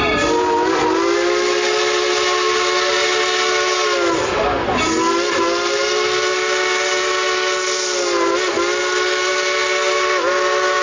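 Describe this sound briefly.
Coal-fired steam locomotive's whistle blowing several notes together.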